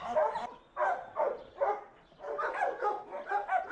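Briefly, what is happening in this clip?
Many dogs barking and yelping at once, a dense chorus of overlapping barks from kennelled shelter dogs. It keeps going throughout.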